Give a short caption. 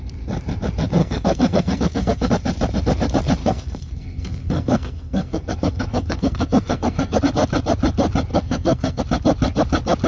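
The small wood saw blade of a Victorinox Swiss Champ pocket knife sawing through a branch about 3 cm thick, in quick back-and-forth strokes with a few brief pauses.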